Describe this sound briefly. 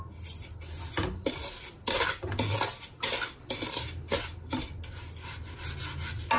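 A wooden spatula and a ceramic bowl knock and scrape against a stainless steel pan as granulated sugar is tipped onto melted butter.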